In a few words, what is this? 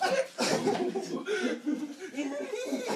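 laughter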